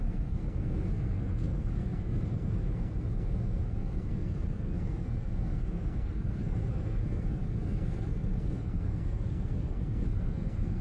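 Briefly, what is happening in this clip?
Car driving at highway speed, heard inside the cabin: a steady low road and engine rumble.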